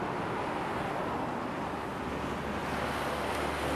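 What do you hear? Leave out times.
Road traffic passing close by.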